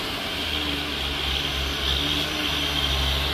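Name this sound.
truck engine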